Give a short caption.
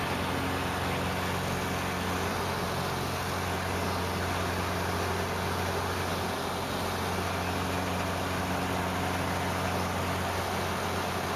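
Laser 230 aerobatic monoplane's piston engine and propeller running in flight, heard on board over heavy rushing airflow. The engine note steps up and down several times as the plane manoeuvres.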